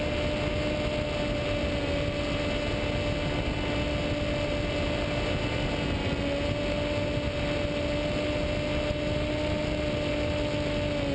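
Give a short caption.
Electric motor and propeller of a SkyWalker FPV plane, heard from onboard: a loud, steady droning whine with a rushing noise underneath. Its pitch dips slightly a few times.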